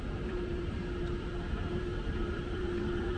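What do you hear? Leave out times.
Escalator running.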